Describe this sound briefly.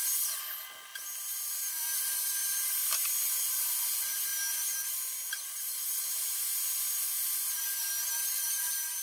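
Table saw running and cutting plywood: a steady high whine whose pitch wavers slightly as the blade is loaded.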